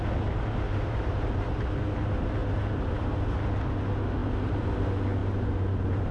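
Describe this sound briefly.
Motorbike riding at a steady speed: the engine runs with a constant low drone under a steady rushing noise, with no change in pace.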